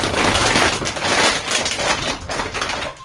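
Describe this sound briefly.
Plastic anti-static bag crinkling as a graphics card is worked into it.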